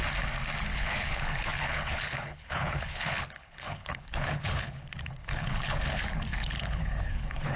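Waterfall spray pouring down on an open tour boat: a dense, crackling rush of falling water with the boat's engine rumbling low underneath. The sound drops and cuts in and out in choppy gaps from about two and a half to five seconds in.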